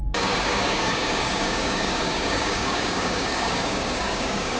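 Handheld hair dryer blowing steadily during a blow-dry, setting in suddenly just after the start.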